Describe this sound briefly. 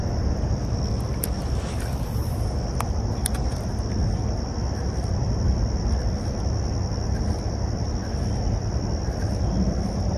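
Insects trilling in one steady high-pitched note, over an even low rush from the creek and wind.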